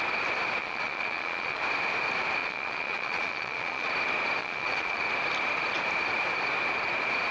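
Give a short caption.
Crickets trilling steadily on one high pitch over heavy microphone hiss.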